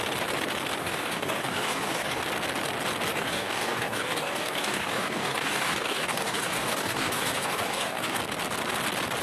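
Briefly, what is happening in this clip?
Small motorboat running steadily across open water: a continuous rush of engine, hull and water noise, with wind buffeting the microphone.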